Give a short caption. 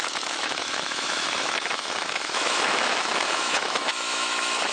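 Honda XR dirt bike's single-cylinder four-stroke engine running as the bike is ridden through shallow surf along the shoreline.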